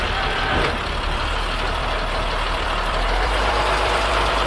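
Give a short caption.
Flatbed tow truck's engine running steadily at idle.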